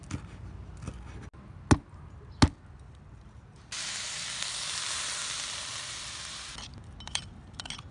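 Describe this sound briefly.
Cooking sounds.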